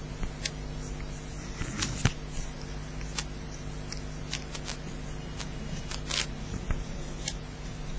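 Room tone: a steady low hum with scattered small clicks and taps, about one a second, irregular.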